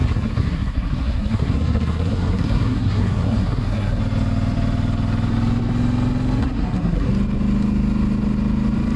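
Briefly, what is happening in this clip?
Polaris ATV engine running as it is ridden slowly, its pitch rising and falling several times with the throttle.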